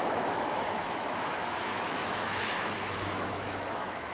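Steady outdoor background noise, a continuous rushing hiss with a faint low hum underneath, slowly easing down towards the end.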